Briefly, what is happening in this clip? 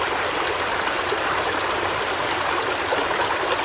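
Steady rushing and babbling of a shallow river flowing over rocks.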